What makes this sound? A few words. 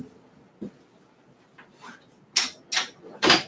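wheelchair bolster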